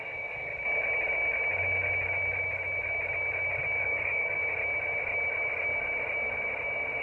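HF weather fax (radiofax) signal from a shortwave receiver: one steady high tone over shortwave hiss, the tone of a mostly white chart being sent. It gets louder about half a second in.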